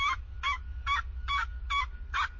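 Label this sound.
turkey call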